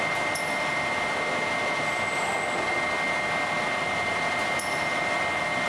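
Steady industrial machine noise from an automated robot cell working a brass faucet fitting, with a constant high-pitched whine.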